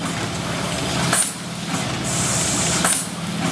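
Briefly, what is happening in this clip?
Horizontal premade-pouch packing machine running.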